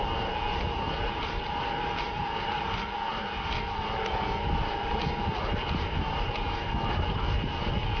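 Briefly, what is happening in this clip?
Mountain bike rolling on a paved lane, heard through an action camera's microphone: uneven wind and tyre rumble, with a steady high whine on top.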